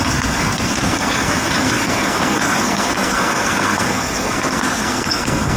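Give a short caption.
Miniature ride-on railway locomotive running along its track: steady rolling noise with sharp clicks from the wheels over the rail joints and a faint steady high whine.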